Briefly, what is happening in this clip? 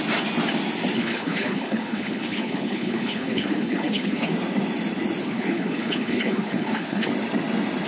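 Freight train of loaded flat wagons rolling past at close range: steady rumble of steel wheels on rails, with a continual clickety-clack of wheels crossing rail joints.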